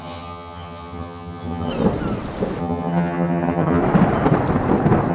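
Thunder rumbling during a heavy thunderstorm. The rumble swells from about one and a half seconds in and turns into a loud, crackling roll over the last couple of seconds.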